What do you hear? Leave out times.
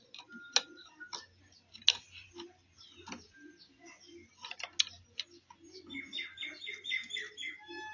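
Light clicks and taps of metal tools on the sewing machine, scattered through, with a bird chirping in the background.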